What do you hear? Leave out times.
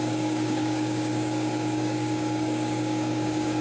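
Steady motor hum: a low drone with a few higher steady tones over it, unchanging throughout.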